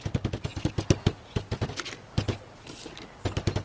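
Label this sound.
spray paint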